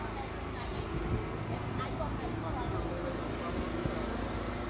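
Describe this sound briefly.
Busy town street: vehicle engines running and passing, with snatches of people's voices nearby.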